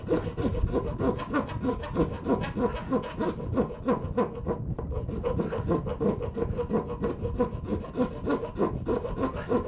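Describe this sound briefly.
Handsaw cutting across a softwood board: steady, rhythmic back-and-forth strokes rasping through the wood.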